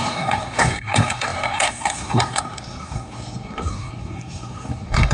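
Wire grill basket rattling and clicking as it is pressed shut and tightened over pieces of chicken, with one sharper clack about four and a half seconds in.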